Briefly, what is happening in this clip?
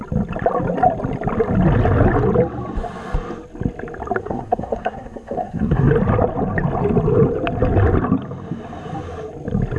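A scuba diver breathing through a regulator underwater.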